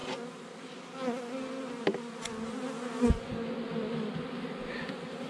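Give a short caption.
A swarm of honey bees buzzing close by, a steady low hum throughout, with a few scattered short knocks and bumps.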